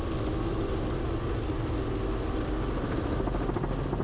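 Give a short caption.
Small spray helicopter's engine and rotor running steadily in flight, heard from inside the cockpit: a loud, even drone.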